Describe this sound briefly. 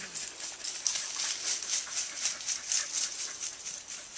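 Leaves and brush rustling and twigs crackling as someone pushes through dense undergrowth.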